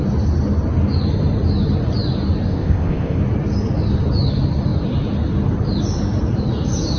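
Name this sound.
bird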